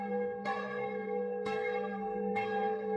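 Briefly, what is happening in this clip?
Bronze church bell cast in 1658, tuned to G♯3, swinging and ringing.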